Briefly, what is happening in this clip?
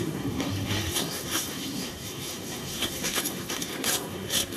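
Knife working on raw fish pieces over a concrete floor: scattered short clicks and scrapes.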